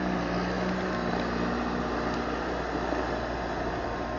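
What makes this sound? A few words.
backhoe engine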